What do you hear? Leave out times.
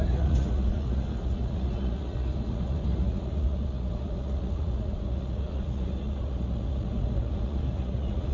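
Steady engine and road rumble of a Yutong Nova intercity coach heard from inside the cab at highway speed.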